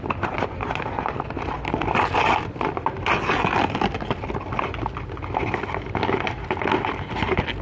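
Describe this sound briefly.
Paper bag being torn open and crumpled by hand: a dense run of small crinkles and crackles.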